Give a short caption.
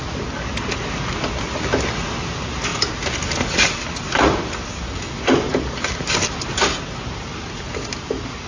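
A dozen or so sharp metallic clicks and clunks at irregular intervals.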